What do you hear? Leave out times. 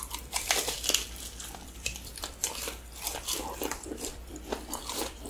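Close-miked chewing of crispy, powder-coated Bburinkle hot dogs: a run of crunchy bites and wet mouth sounds from two eaters, irregular and continuous.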